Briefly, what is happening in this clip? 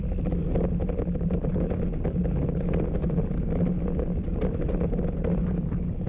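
Mountain bike ridden along a trail, picked up by a GoPro mounted on the bike or rider: steady tyre and wind noise on the microphone, with frequent rattles and knocks as the bike goes over rough ground.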